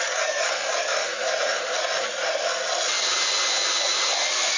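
Power grinder grinding a bevel into the fiberglass of a sailboat dodger around a hole, preparing it so new laminate can bond into the old: a steady grinding noise over the motor's whine. About three seconds in the grinding eases and a steady high whine comes through.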